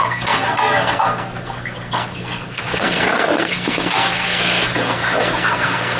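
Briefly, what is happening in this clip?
Kitchen clatter: a metal spatula and trays clink and scrape while burgers are assembled on a wire rack.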